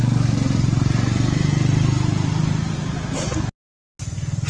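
An engine running steadily with a low, even hum. It cuts out completely for about half a second near the end, then carries on.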